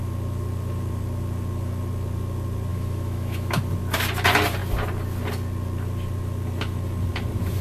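Steady low electrical hum, with a brief scratchy rustle about three and a half seconds in.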